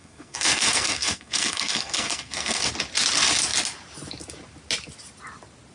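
Alcohol markers being hunted through, rustling and crinkling in bursts for about four seconds, then one sharp click near the five-second mark.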